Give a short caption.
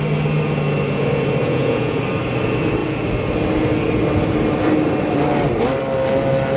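V8 race boat engines running flat out across the water, a steady loud drone whose pitch wanders up and down as the boats pass.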